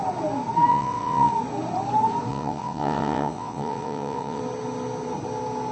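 Stepper motors of a 6040 CNC router driving its axes through a test program, cutting air: their whine sweeps up and down in pitch as the axes trace circular arcs, then settles into steady tones about four seconds in when the machine switches to straight-line moves.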